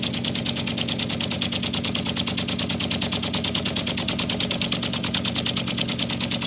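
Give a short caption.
Small model beam engine running steadily.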